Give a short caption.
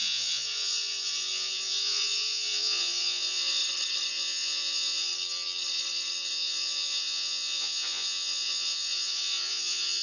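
An opened 1997 Fujitsu 2.4 GB hard drive runs with its damaged read-write head on the scratched, pitted platters, making a loud, steady, high-pitched mechanical noise.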